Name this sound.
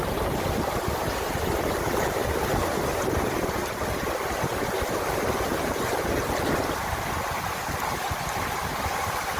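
river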